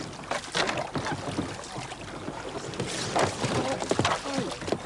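Several kayak paddles dipping and splashing in the water with irregular strokes as a group of kayakers paddles off.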